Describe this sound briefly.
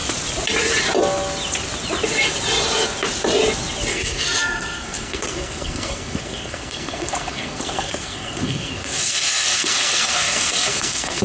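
Metal spoons scraping and clinking against stainless-steel bowls and a wok, with brief metallic ringing after some of the knocks.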